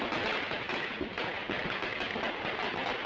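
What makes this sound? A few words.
firecrackers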